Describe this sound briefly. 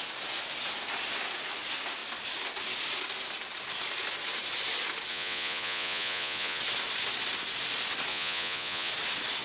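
Macadamia nut optical color sorter running: a steady dense hiss and rattle of many kernels clattering through the machine, packed with fine rapid clicks.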